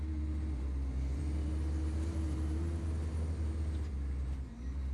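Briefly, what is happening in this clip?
PistenBully 600 Park snow groomer's diesel engine, heard from inside the cab, running under load as the blade pushes snow.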